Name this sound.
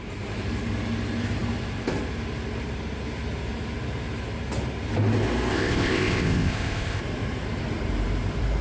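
dishes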